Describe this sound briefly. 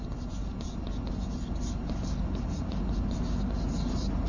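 Chalk writing on a blackboard.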